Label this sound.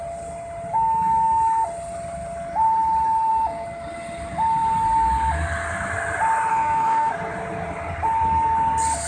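level crossing alarm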